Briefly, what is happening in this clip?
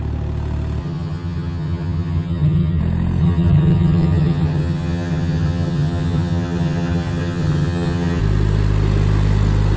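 Farmtrac 6050C 4WD tractor's diesel engine running steadily under load, driving a rotary tiller through flooded paddy mud.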